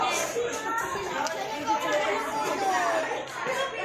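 Young people talking among themselves, several voices in conversation with no other sound standing out.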